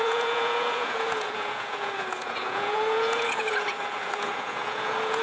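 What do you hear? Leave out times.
A car driving, heard from inside the cabin: a steady whining drone from the engine and drivetrain, over road noise.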